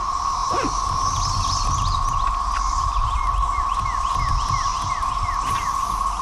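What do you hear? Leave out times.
Steady droning chorus of periodical cicadas from the creekside trees.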